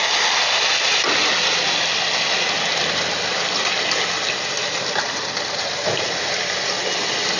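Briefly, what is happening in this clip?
Steady hiss and splash of churned water from a small boat's bow wave and wake, swelling and fading.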